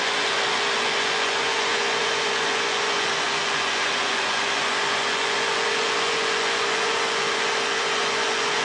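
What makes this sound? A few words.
CNC router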